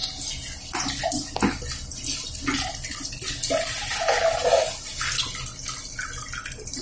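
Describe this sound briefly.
Tap water running and splashing over a metal cup being rinsed in a kitchen sink, with scattered clinks and knocks of the cup.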